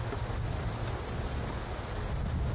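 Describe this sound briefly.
Field insects chirring steadily: a continuous high-pitched trill that does not change, over a low rumble of wind on the microphone.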